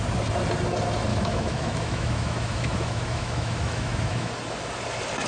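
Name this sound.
diesel engine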